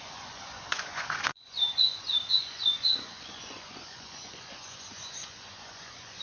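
A small songbird chirping: a quick run of about six short, high, repeated notes about one and a half seconds in, and a few fainter high notes later, over a steady background hiss. A few soft clicks come just before the chirps.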